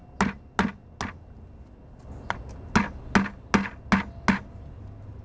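A hammer driving a nail through a catfish's head into a wooden board: four quick blows, a pause of about a second, then six more at a little over two a second.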